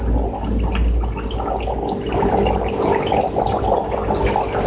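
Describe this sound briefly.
Aquarium water bubbling and trickling, a steady stream of small pops and splashes, over a steady hum.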